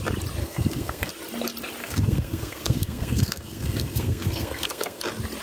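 Close-up chewing and wet mouth sounds of people eating crispy fried chicken and rice by hand, with irregular small clicks and crunches.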